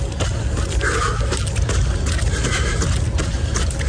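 Wind rumbling on the microphone of a camera held at arm's length by a runner, with crackling and rustling of clothing and his breathing during the run.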